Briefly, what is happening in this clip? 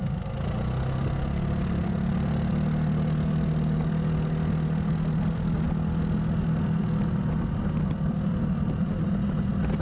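Yamaha Grizzly 700 ATV's single-cylinder four-stroke engine running steadily while riding along a trail, its pitch rising and falling a little with the throttle.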